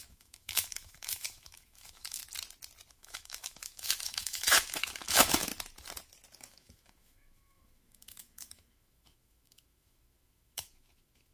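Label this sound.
card pack wrapper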